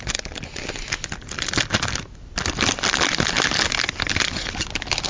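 A foil blind bag being crinkled and torn open by hand: irregular crackling of the foil packet, with a short pause a little over one and a half seconds in before more crackling.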